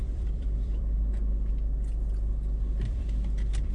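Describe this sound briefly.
Steady low rumble inside a stationary car's cabin, with scattered clicks and crackles of chopsticks and a plastic sushi tray while someone eats.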